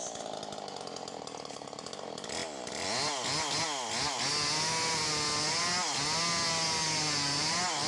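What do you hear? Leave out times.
Stihl 070 two-stroke chainsaw cutting brush and saplings at high revs, its pitch wavering rapidly under load.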